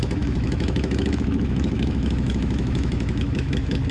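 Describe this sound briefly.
Motorcycle engine running steadily under way.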